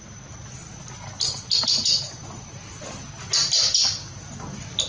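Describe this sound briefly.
High-pitched squeaks from a newborn macaque in short clusters.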